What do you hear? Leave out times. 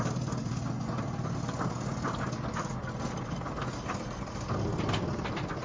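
French fry processing line machinery running: a steady low machine hum with continual light rattling and clicking as the fries move over the stainless steel conveyors.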